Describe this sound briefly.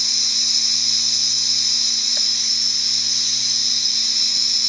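Lawn sprinklers spraying water, a steady hiss, with a faint low hum underneath.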